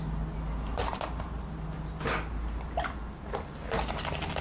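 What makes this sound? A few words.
clicks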